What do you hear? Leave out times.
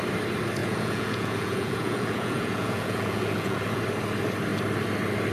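Boeing 777-300 airliner's jet engines running at taxi power.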